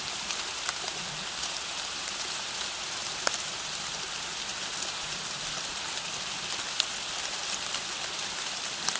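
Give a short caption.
Steady rain falling, with the odd louder drop clicking through it.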